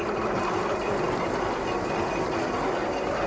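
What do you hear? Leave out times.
Steady mechanical whirring and clicking of small running model machinery, like gears and mechanisms turning without a break.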